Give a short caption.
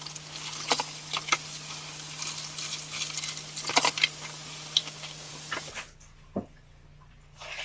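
Kitchen tap running into a sink as salted napa cabbage is rinsed in a metal colander, with light clatters of the colander and dishes.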